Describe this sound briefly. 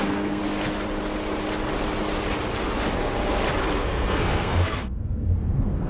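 Motorboat engine running steadily over the rush of spray and waves.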